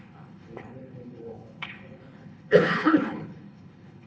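A person coughs once, loudly, a little under three seconds in. Just before it comes a single short, sharp click, and faint murmuring voices come earlier.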